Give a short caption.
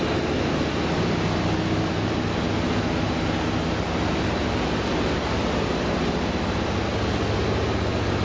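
Four Wright R-1820 Cyclone radial engines and propellers of a Boeing B-17 Flying Fortress in flight, a loud, steady drone heard inside the fuselage together with a heavy rush of airflow.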